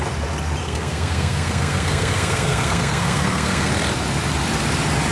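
A car driving in city traffic: steady engine and road rumble from the moving car.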